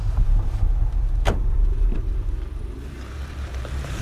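A car engine idling with a steady low hum, and a single sharp click about one and a half seconds in. Near the end the engine note rises as the car pulls away.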